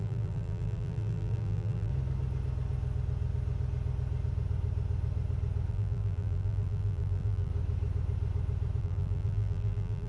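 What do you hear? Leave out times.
Ram 1500 Rebel pickup idling on its stock exhaust, a steady low drone. After a short break, the truck starts on a MagnaFlow 19433 direct-fit muffler with a loud flare and settles into a louder, deeper idle.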